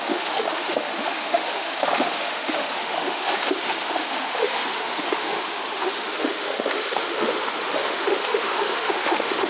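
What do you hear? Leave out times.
Shallow mountain stream rushing and gurgling over rocks, with irregular splashes and knocks as horses wade across it.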